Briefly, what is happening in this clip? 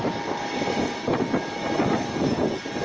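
Ilyushin Il-76's four Soloviev D-30KP turbofan engines running at taxi power: a steady high whine over an uneven, surging rumble.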